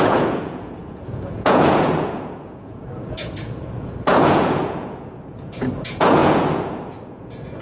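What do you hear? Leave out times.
Gunshots echoing in an indoor shooting range.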